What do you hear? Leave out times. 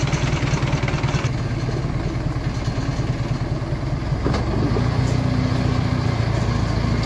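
Engine of a heavy custom-built cargo truck running steadily at low speed, a dense, fast-firing rumble.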